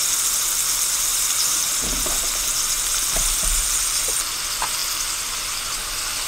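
Food frying in olive oil in a skillet: a steady sizzling hiss, with a few light knocks.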